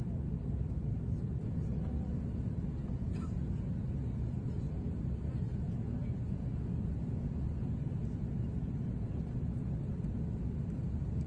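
Steady low roar inside an Airbus airliner's passenger cabin in flight: jet engine and airflow noise heard from a window seat.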